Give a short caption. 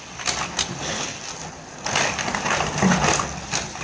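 Empty plastic bottles tied to the back of a moving mobility scooter, knocking and crackling against each other in irregular bursts.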